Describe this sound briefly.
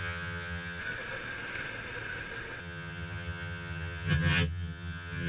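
Sodi RX7 rental kart's engine heard onboard, running at racing speed with its pitch rising and falling.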